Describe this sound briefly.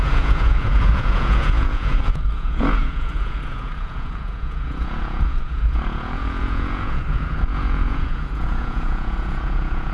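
Trail bike engine running under the rider, its revs rising and falling over rough ground, with a heavy low rumble on the microphone.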